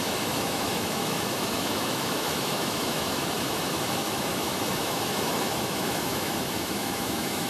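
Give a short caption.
Waterfall pouring over a rock ledge into a pool, a steady rushing of falling water.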